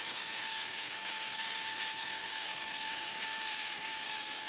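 Pneumatic air ratchet running continuously with a steady hissing whine as it backs out the alternator mounting bolt.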